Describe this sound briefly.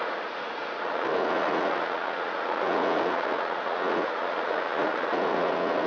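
Wind rushing over the onboard camera's microphone of a Nano Talon FPV plane in flight.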